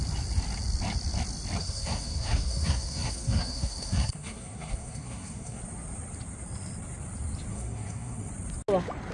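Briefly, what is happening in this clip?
Insects trilling outdoors in steady high-pitched tones over a low rumble.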